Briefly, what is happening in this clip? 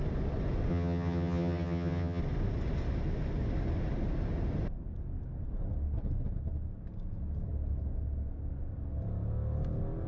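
Twin-turbo 4.0-litre V8 of a tuned Audi RS7 C8, upgraded to about 1040 hp, heard from inside the cabin at full throttle at high speed, its pitch climbing.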